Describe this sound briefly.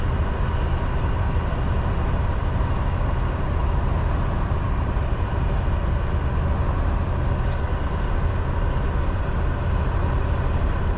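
Semi truck driving on the highway, heard from inside the cab: a steady low engine drone with road and tyre noise, unchanging throughout.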